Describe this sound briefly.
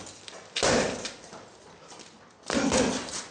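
Punches landing on a hanging heavy punching bag.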